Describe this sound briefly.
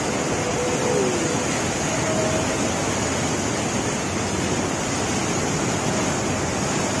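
Muddy flash-flood river rushing and churning in a loud, steady wash of water noise.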